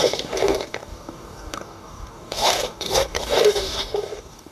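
Prepared shellfish being scraped out of a woven wooden bowl onto a mixed salad in another wooden bowl: several short, crunchy rustling scrapes with quiet gaps between them.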